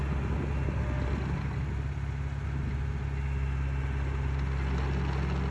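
1992 Komatsu D20P-7 bulldozer's diesel engine idling steadily.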